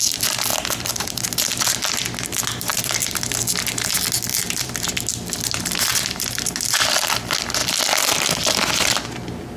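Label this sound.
card wrapper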